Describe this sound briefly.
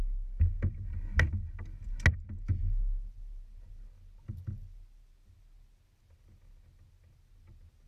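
Plastic fishing kayak knocking and bumping, with a deep rumble of hull noise and a string of sharp knocks as it works against wooden dock pilings.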